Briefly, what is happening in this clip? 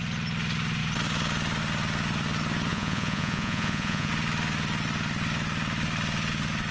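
Engine of a homemade minitractor, built from a walk-behind tractor, running steadily under load as it pulls cultivator tines through wet soil. The engine note shifts abruptly a few times.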